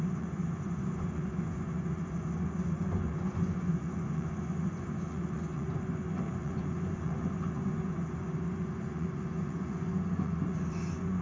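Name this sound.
excavator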